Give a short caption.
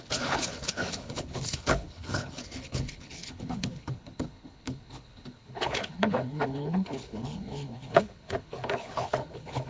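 Split bamboo strips rubbing, scraping and knocking against each other and the wooden floor as they are fitted together and tied into a frame. The handling noises come irregularly.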